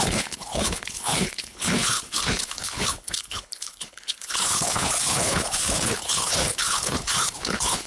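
Loud dubbed monster eating sounds: crunching bites mixed with animal-like grunts, with a short break about three to four seconds in.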